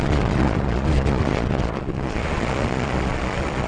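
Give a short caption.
Strong gusting wind buffeting the microphone, over the rush of a rough sea breaking on rocks.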